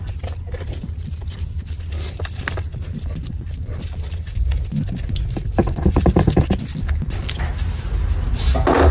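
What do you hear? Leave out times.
Metal clinks and knocks of hand tools, bolts and covers on a two-stroke KTM engine's crankcase as it is taken apart.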